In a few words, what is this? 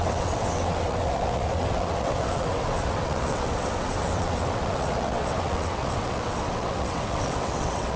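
cricket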